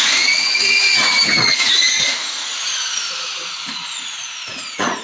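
Corded electric drill driving a screw into fibre-cement board on a metal stud: the motor starts at full speed with a high whine, runs for about two seconds, then is let off and spins down, its pitch falling steadily. A short knock near the end.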